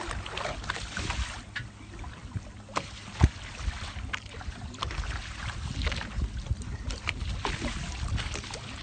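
Wind buffeting the microphone over choppy sea, with water slapping the side of a fishing boat and a low steady hum underneath. A single sharp knock comes about three and a half seconds in.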